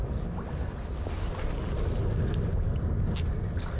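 Steady low rumble of noise on a body-worn camera microphone, with a few faint clicks near the end.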